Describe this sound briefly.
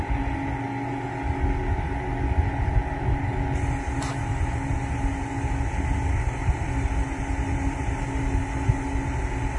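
Steady mechanical hum of a small desktop evaporative air cooler and its fan.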